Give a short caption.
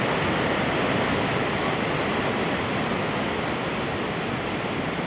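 Heavy ocean surf, sets of 5 to 8 feet, breaking into wide fields of foaming whitewater: a steady, unbroken rush of water.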